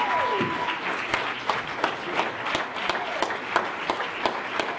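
Audience applauding, with many separate hand claps. Over the first second one high, held call falls in pitch.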